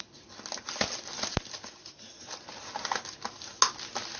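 Christmas wrapping paper crinkling and tearing as a Staffordshire bull terrier rips at the present with her teeth, in many irregular rustles, with a few sharp knocks, the first about a second in.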